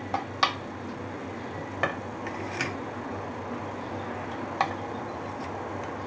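Five or so light clicks and taps, spaced unevenly, as milk-dipped cocoa biscuits are set down in a glass baking dish and dipped against a china saucer.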